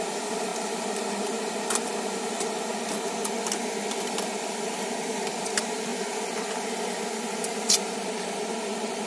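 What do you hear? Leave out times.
Steady stovetop cooking noise, the pan of clams simmering in olive oil over a gas burner, with scattered sharp pops and clicks, sped up fourfold.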